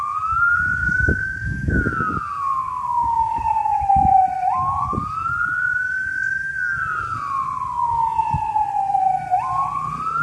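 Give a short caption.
Siren wailing in slow, even cycles: each cycle jumps up, climbs to a high note.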